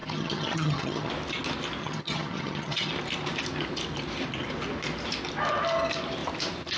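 Close-miked eating: chewing and mouth sounds, with many quick clicks of chopsticks against bowls and a pan. A brief voice sound comes about five and a half seconds in.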